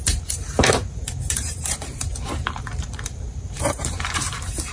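Washi tape being pulled off its roll, torn and pressed down onto paper: faint crackling and light tearing with scattered small clicks, the sharpest about half a second, a second and three and a half seconds in.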